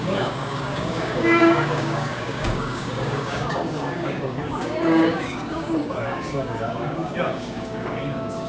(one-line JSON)
{"title": "Transit Village, Boulder, CO, USA - Starbucks", "date": "2013-02-01 15:00:00", "latitude": "40.02", "longitude": "-105.25", "altitude": "1613", "timezone": "America/Denver"}